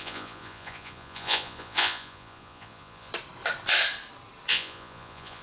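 Smith & Wesson 629 Classic .44 Magnum revolver's action being worked by hand, trigger pulled and released: about six sharp metallic clicks of the hammer and cylinder mechanism, spread unevenly over a few seconds, the loudest near the middle.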